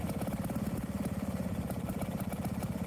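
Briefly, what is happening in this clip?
Lister two-stroke stationary engine running steadily with a rapid, even firing beat.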